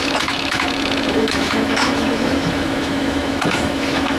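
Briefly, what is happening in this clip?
Computer keyboard keys pressed one at a time as letters are typed into a misspelled word: a dozen or so scattered clicks at irregular intervals, over a steady low hum.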